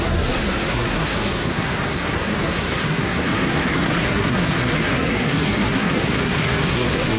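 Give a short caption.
Wind blowing: a steady rushing noise with a low rumble, swelling a little now and then.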